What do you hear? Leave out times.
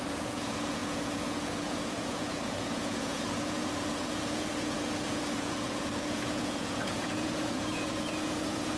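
JCB backhoe loader's diesel engine running steadily under load while the backhoe arm digs and lifts.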